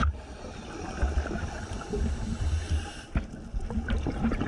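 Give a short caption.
Scuba regulator breathing heard underwater.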